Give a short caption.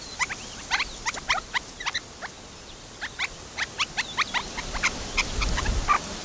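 A flock of young red-legged partridges peeping.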